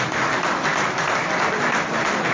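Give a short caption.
An audience applauding, breaking out suddenly and continuing steadily.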